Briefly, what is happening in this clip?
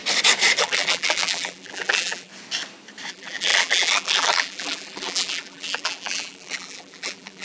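Scissors snipping through paper in short runs of cuts separated by pauses, with the paper rustling and rubbing as it is turned and handled.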